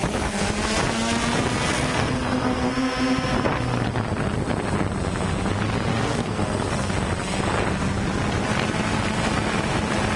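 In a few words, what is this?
drone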